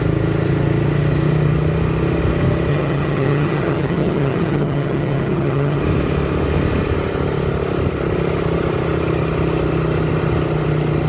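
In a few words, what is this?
truck engine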